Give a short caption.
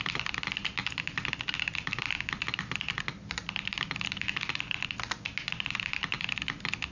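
Fast, continuous typing on a custom mechanical keyboard: an Ai03 Vega with lubed, filmed Gazzew Boba U4t tactile switches on a full aluminium plate and CRP R4 keycaps.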